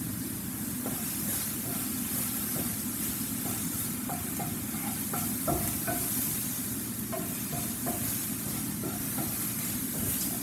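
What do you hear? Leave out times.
Sliced red bell pepper, shallots and mushrooms sizzling steadily in olive oil and vegan butter in a skillet over a gas flame, turned down to a simmer.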